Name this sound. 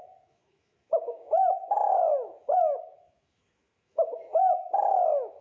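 spotted dove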